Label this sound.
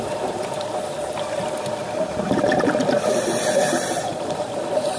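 underwater ambience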